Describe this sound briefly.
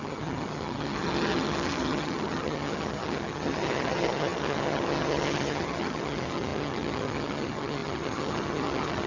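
Ocean surf breaking and washing over low rocks at the shoreline.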